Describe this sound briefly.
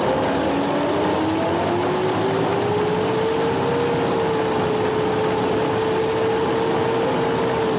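Public-transit vehicle's motor whine over a steady rumble of the moving vehicle.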